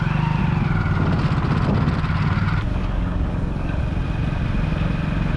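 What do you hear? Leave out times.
Motorcycle engine running steadily at cruising speed, heard from the rider's seat, its low exhaust note pulsing evenly.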